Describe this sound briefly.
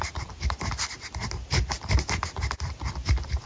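A pen writing on lined paper, heard close up: a dense run of short scratching strokes and light taps as the tip meets and leaves the page.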